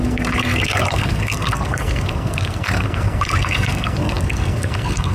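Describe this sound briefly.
Water splashing and trickling as hands rub, squeeze and lift raw pig intestines in a pot of water, a wet, irregular sloshing with small sharp splashes.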